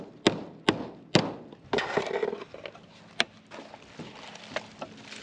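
A claw hammer knocks four times on a nailed-on metal rain gutter, about two blows a second. Then the thin gutter metal scrapes and rattles as it is pried loose from its nails, with one more sharp knock.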